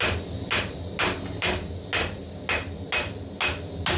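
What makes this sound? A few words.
forging hammer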